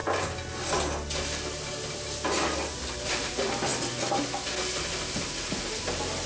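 Raw meat sizzling in a stainless steel frying pan while a wooden spatula stirs and scrapes it. A steady frying hiss runs under repeated short scraping strokes.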